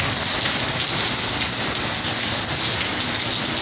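Heavy rain pouring steadily onto asphalt and a concrete walkway, an even hiss of countless drops.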